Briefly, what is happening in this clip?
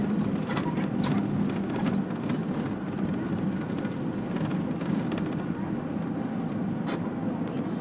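Cabin noise inside a moving bus: a steady engine and road rumble with scattered rattles and knocks.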